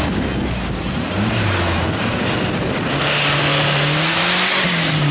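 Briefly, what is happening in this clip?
Off-road tube-chassis crawler buggy's engine revving up and down as it climbs a steep dirt bank.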